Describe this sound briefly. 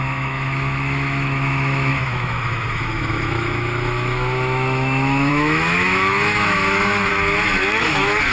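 2006 Arctic Cat Crossfire 700 snowmobile's two-stroke twin engine running steadily.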